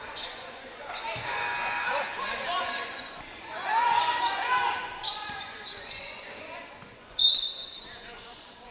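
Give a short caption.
A basketball bouncing on a hardwood gym floor, with voices from players and spectators ringing in the large gym.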